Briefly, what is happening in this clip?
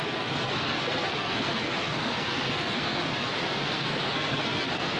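The Virgin River flowing: a steady, unbroken rush of moving water.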